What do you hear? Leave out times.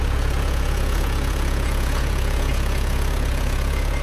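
Tractor engine running steadily with a low, even drone while pulling a five-tyne cultivator.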